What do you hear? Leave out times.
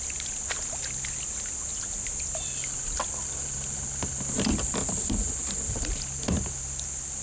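Kayak being paddled: paddle strokes in the water.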